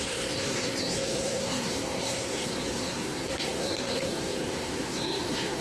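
A handful of short, high bird chirps scattered over quiet outdoor background, the loudest about three and a half seconds in, with a faint steady hum underneath.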